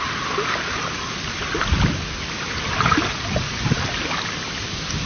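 Wind-driven small waves lapping against a reedy shore, with steady wind hiss, and a few short splashes and knocks as a small roach is reeled in to the bank, the loudest about two seconds in.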